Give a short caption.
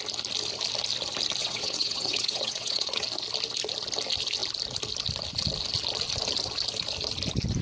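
Steady stream of water from a garden hose splashing into a plastic kiddie pool.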